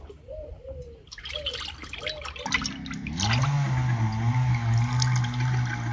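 Cooking oil poured from a glass jar into a pot, the stream trickling and splashing into the oil. A steady low hum begins about three seconds in with a short rise in pitch and then holds under the pour; bird calls and a few clatters come before it.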